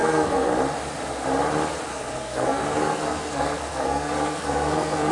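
Off-road 4x4's engine revving in repeated surges, each rising in pitch and then falling back, about every second. The vehicle is stuck in deep water and is trying to pull itself out under engine power because its winch won't turn.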